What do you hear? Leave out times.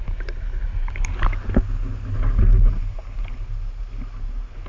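Rumbling and knocking noise on the microphone of a camera being swung about, with many sharp clicks over a low rumble.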